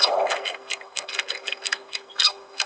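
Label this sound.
torque wrench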